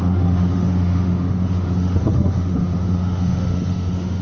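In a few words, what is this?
combine harvester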